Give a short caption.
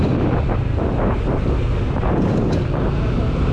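Wind rushing over a helmet camera's microphone while riding a Yamaha scooter at low speed, with the scooter's engine running steadily underneath.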